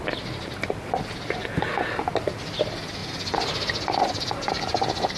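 Dog gnawing on an olive wood chew stick: faint, irregular clicks and crunches of teeth on wood.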